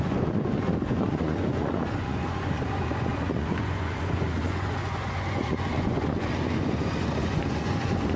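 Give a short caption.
Motor vehicle engine running steadily at low road speed.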